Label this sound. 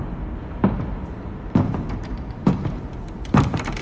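thuds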